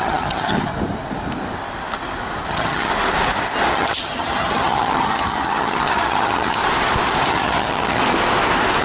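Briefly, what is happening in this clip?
Articulated city bus passing close by on the street, its engine and tyres running amid traffic.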